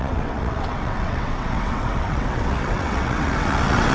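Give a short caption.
Road traffic: a steady low rumble.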